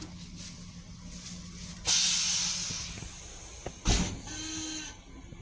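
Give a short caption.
Steady low hum inside a commuter railcar restroom, with a run of irregular clicks and rattles.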